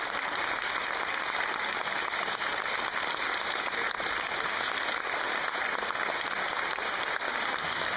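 A large audience of schoolchildren and adults applauding steadily, many hand claps blending into one continuous sound.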